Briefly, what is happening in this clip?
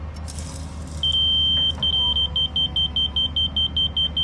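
Laser receiver on a levelling staff beeping as it picks up the rotating laser's beam.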